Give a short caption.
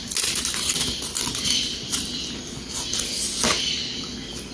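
Acetone-soaked cotton wiped along a thin strip of clear PET bottle plastic: faint scratchy rubbing and crinkling as the strip flexes, with a couple of sharper clicks.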